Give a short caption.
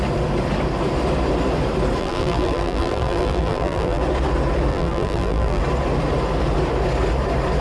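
Running noise heard from inside a Gornergrat Bahn electric rack-railway railcar climbing uphill: a steady loud rumble with a thin steady high tone in it, and now and then a faint brief high squeal.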